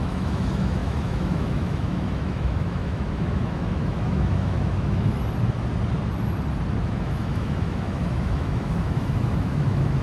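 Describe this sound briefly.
Steady city road traffic: engines and tyre noise.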